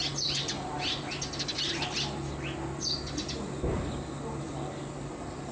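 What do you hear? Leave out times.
Red-rumped swallows chirping.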